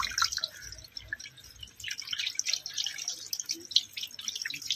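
Water streaming from a garden hose nozzle and splattering on a stone floor, a steady patter of small splashes as a puppy's paws are rinsed under it.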